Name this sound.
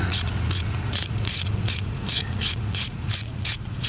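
ratchet wrench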